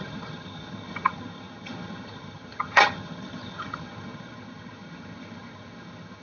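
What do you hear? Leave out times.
A few short, sharp clicks as the dipstick is pulled from and pushed back into the oil fill tube of a Briggs & Stratton lawn mower engine.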